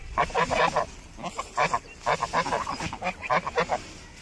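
Domestic geese honking: a quick run of short calls from several birds, loudest in the first second.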